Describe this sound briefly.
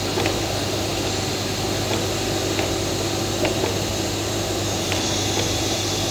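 Reverse osmosis plant running.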